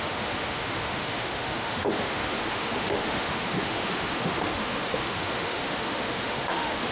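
Steady rushing of a river and its small waterfalls over rocks, with a few short sharp sounds over it, the strongest about one and a half seconds in.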